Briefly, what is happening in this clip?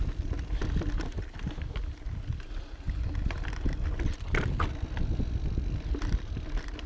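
Mountain bike riding down a dirt singletrack: a continuous rumble from the tyres on the trail, with frequent clicks and knocks as the bike rattles over bumps and roots.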